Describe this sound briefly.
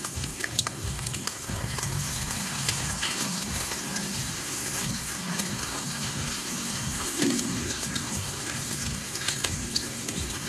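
Sliced pork belly frying on a hot griddle pan over a portable gas burner.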